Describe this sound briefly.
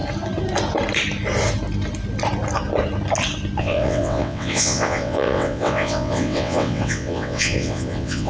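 Close-miked chewing and biting of chicken curry and rice eaten by hand, with many quick mouth clicks.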